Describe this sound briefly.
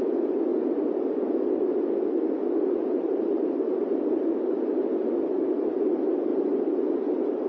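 Electric fan running with a steady, gentle whoosh, even and unchanging, deep rather than hissy, with no hum or beat.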